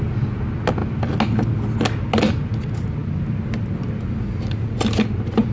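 Sharp clicks and knocks of the Segway Ninebot Minipro's steering column being slid back down onto its plastic mount on the base: a scattered handful, the loudest about two and a half seconds in, with a few more near the end.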